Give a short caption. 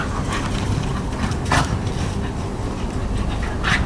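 Lakeland terrier and Plummer terrier pup play-fighting, panting.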